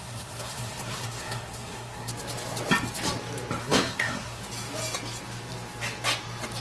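A paintbrush being rinsed in a stainless steel bowl of water, with a few light clinks against the metal, the loudest about two and a half and three and a half seconds in.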